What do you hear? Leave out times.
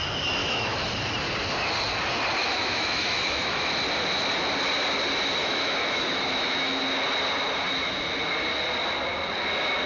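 B-1B Lancer's four General Electric F101 afterburning turbofans on landing approach and rollout. A deep jet rumble comes first.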